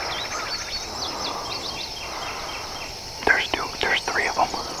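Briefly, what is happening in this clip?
Field ambience of insects and birds.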